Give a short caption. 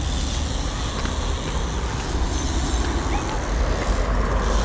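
BMX bike ridden on skatepark concrete.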